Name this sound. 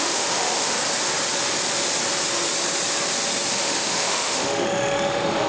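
machinery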